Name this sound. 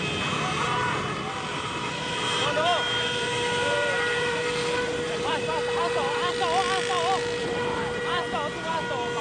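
vehicle horn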